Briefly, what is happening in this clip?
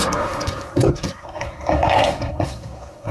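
Small handling noises on an air-compressor pressure switch.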